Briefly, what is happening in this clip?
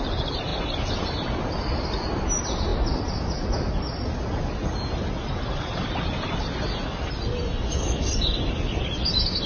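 Steady rushing outdoor background noise, with faint high bird chirps in two spells.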